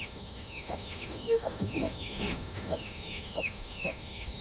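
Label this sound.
chick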